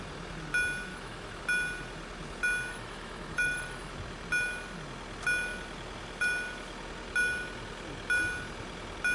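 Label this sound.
level crossing signal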